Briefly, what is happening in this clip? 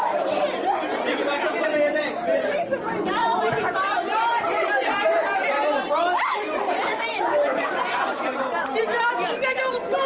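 Crowd chatter: many people talking over one another in a large room.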